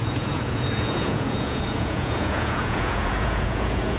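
Steady low rumble of road traffic, growing deeper near the end.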